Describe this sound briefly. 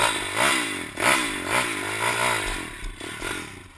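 Pit bike's small single-cylinder engine revved in repeated throttle blips.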